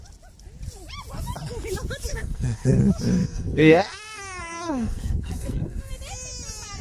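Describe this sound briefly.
A toddler's high-pitched wordless vocalizing: short rising and falling calls.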